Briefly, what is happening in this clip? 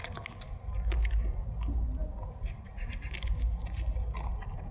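A dog chewing on a dried duck bone.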